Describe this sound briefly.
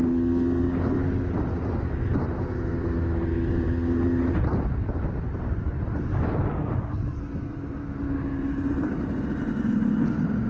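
Yamaha YZ250 two-stroke dirt bike engine running hard under load.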